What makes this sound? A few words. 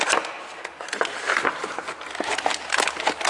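plastic bag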